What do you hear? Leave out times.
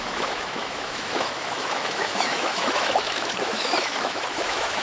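Small waves lapping and washing in at the water's edge, rising and falling in repeated swells.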